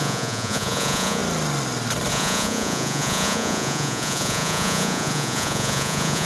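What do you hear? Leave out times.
BMW E36 engine converted to rotary valves.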